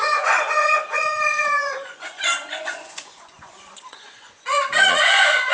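Roosters crowing: two long crows, the first just after the start and the second about four and a half seconds in, each held and falling off at the end.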